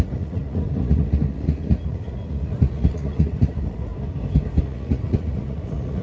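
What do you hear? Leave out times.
Passenger express train running at speed, heard from on board: the wheels clatter over rail joints in a constant stream of sharp clacks.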